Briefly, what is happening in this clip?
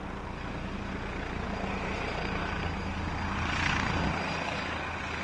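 Helicopter turbines and rotors running with a steady low hum and blade noise.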